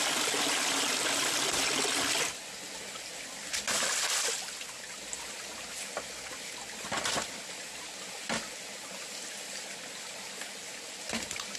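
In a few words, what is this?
water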